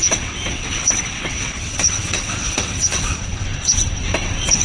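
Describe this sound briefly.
Loaded freight train of tank cars rolling past steadily, with a low rumble and wheels clicking over rail joints.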